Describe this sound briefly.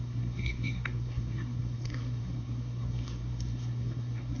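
A person chewing a soft filled pastry pocket with closed-mouth eating noises: scattered small wet clicks and smacks. A steady low hum runs underneath.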